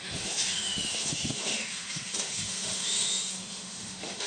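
Radio-controlled Clod Buster monster truck's electric motors and gears whining steadily as it drives across grass, with one sharp knock near the end.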